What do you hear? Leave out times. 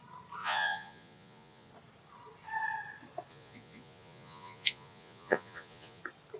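Newborn baby monkey giving faint short squeaks and whimpers.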